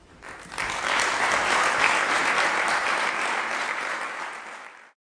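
Audience applause: a crowd of hands clapping breaks out about half a second in, swells and holds, then cuts off abruptly near the end.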